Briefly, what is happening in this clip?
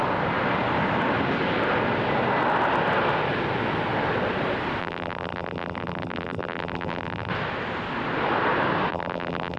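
Boeing 767-300ER airliner landing.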